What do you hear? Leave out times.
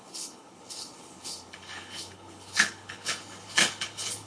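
Scissors snipping through the sleeve of a cotton jersey sweatshirt.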